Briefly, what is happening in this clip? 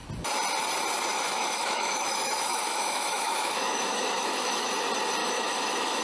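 A steady, hissing machine noise with a faint high whine.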